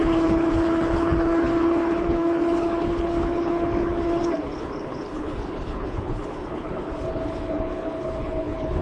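Electric bike motor whining steadily under pedal assist while climbing, over wind rumble on the microphone; the whine cuts off about halfway through, and a fainter whine returns a couple of seconds later.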